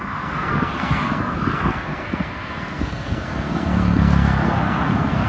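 A motor engine running, growing louder to its peak about four seconds in and then easing off a little, over a steady hiss.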